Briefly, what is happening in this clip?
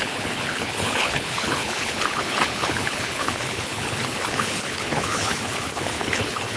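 Steady rain falling, with scattered footsteps on wet, muddy ground.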